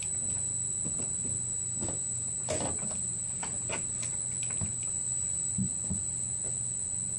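Bally Eight Ball Deluxe pinball machine standing powered while it is rebooted: a few scattered light clicks and one sharper click about two and a half seconds in, over a steady low hum and a steady high whine.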